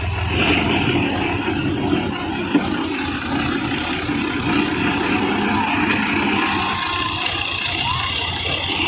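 Diesel engine of a 1994 Fiat 480 tractor running under way, growing louder about half a second in and again near the end. A single sharp click about two and a half seconds in.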